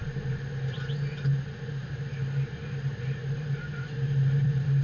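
Steady low hum on the flight deck of a Boeing 777-200 standing at the gate, with a few faint ticks.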